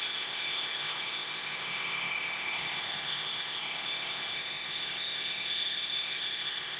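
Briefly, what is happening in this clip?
Flex LE12-3 electric wet polisher on the Polishing Gantry QR5, running a 500-grit pad over a quartz countertop.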